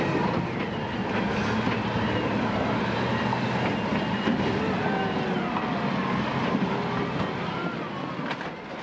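Caterpillar wheel loader's diesel engine running hard as the machine works through flood debris, with high wavering squeals over the engine noise. The sound fades away in the last second or so.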